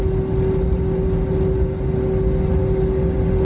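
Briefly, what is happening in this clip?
Cabin noise of an Airbus A321 taxiing: a steady deep rumble from the engines and airframe.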